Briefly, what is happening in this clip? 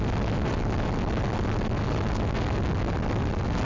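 Cheerson CX-20 quadcopter's electric motors and propellers running steadily in flight, a loud, even low hum picked up close by the camera carried on the drone.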